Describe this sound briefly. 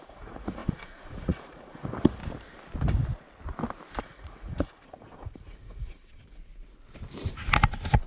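Skis and poles crunching and knocking on packed snow in a steady run of strides.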